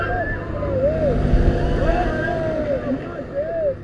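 Riders on a spinning fairground thrill ride shrieking and whooping in short cries that rise and fall in pitch, over a steady low rumble of the moving ride.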